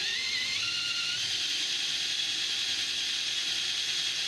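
Power drill boring into a plywood worktop with a 20 mm Forstner bit, cutting a shallow recess for a bolt head. The motor whine rises over the first second as it spins up, holds steady, then stops abruptly near the end.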